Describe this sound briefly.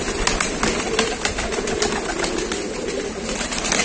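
A flock of pigeons pecking hard grape seeds off the ground: many quick, irregular taps and clicks, with low cooing underneath.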